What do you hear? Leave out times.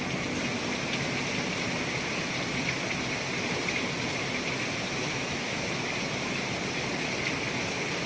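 Heavy thunderstorm rain pouring down steadily, a dense, even hiss with no breaks.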